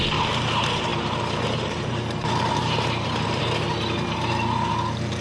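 Battery-powered Trackmaster toy train motor running, a steady mechanical hum with a whine that comes and goes as the engine pulls its coaches along the plastic track.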